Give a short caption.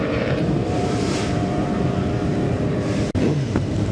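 Racing superbike motorcycle engines at high revs going by at speed, the engine pitch sliding up and down as they pass.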